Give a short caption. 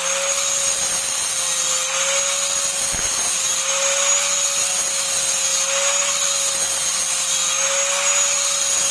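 Electric angle grinder running without a break, its disc grinding rust off a metal bar held in a vise. A steady whine whose pitch dips and recovers slightly again and again as the disc is pressed into the metal and eased off.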